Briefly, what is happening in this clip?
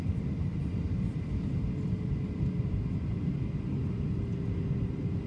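Cabin noise inside a Boeing 737-800 in flight, heard from a seat over the wing: a steady roar of airflow and the CFM56 turbofan engines.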